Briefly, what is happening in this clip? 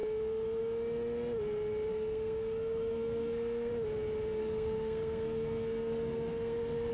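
Sport motorcycle engine pulling hard at high revs, its pitch climbing slowly and dropping at each of three upshifts, over a steady rush of wind noise.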